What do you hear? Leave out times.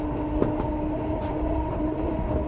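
Ueda Kotsu Moha 5253, an old 'round-window' electric railcar, running, heard from a seat inside the car with the microphone aimed out of the window. The motor whine rises slowly in pitch as the car gathers speed, over a steady running rumble and scattered clicks of the wheels over rail joints.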